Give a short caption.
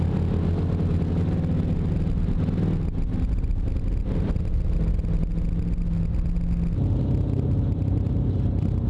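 Off-road vehicle engine running hard while driving over rough ground, its pitch stepping up and down with the throttle.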